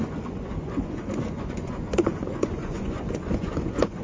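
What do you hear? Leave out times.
Knife blade scraping algae off a sea turtle's shell.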